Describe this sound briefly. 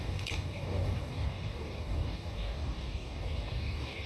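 Shallow stream running quietly while a small fish is reeled in on a spinning rod.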